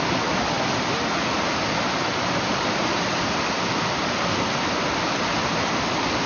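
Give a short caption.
Fast-flowing river rushing, a loud, steady wash of water noise.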